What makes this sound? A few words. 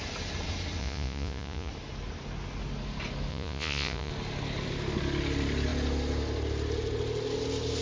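vehicle engine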